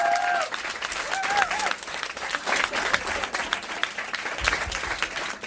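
Small club audience applauding at the end of a comedy set, a dense patter of clapping throughout. A voice calls out over the clapping at the very start and again briefly about a second in.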